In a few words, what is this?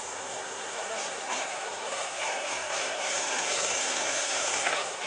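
vacuum cleaner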